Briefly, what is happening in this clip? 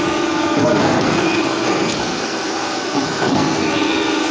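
Roof tile roll forming machine running with a steady hum.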